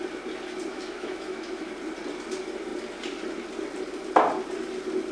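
An electric kettle heating water, a steady low rumble with a hiss. About halfway through, a ceramic mug is set down on a wooden table with a sharp clunk, and there is a lighter knock near the end.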